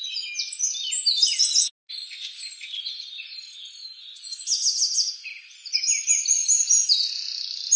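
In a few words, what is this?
birds and frogs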